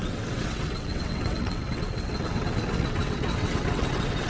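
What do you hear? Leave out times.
Shangchai 50 kW diesel generator set's engine starting up and running steadily.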